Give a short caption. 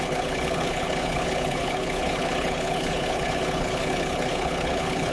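2014 Mercedes-Benz C300's V6 idling steadily at about 620 rpm. The idle is a little rough, rougher than it should be after a timing-chain job, with a couple of misfires on cylinder five and bank two running rich.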